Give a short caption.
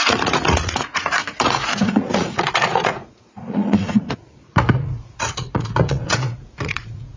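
Skincare packaging being handled at close range: crinkling of plastic sachets and wrap, with irregular taps and clicks of plastic bottles, capsule trays and cardboard boxes.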